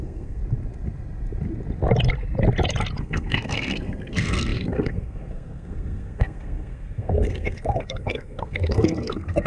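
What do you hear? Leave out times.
Underwater water noise heard through a camera's waterproof housing: a muffled low rumble with louder bursts of swirling water.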